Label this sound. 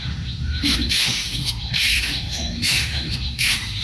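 rustling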